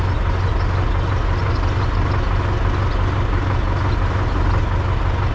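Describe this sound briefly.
YuMZ-6L tractor's four-cylinder diesel engine idling steadily, with a few faint clicks.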